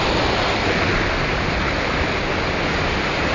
Hebin Rd., Luodong Township - Irrigation channel
Irrigation channel, Hot weather, The sound of water
Sony PCM D50+ Soundman OKM II